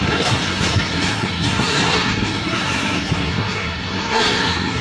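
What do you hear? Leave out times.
CSX freight train of covered hopper cars rolling past at close range: a steady rumble of steel wheels on rail, broken by frequent sharp clicks and clanks at the rail joints.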